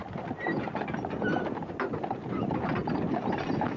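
Hooves of a team of draft horses walking on a dirt road, a steady run of irregular knocks.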